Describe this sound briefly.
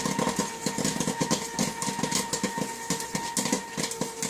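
Kettle-style popcorn machine popping a batch of corn: rapid, irregular pops over a steady high hum from the machine.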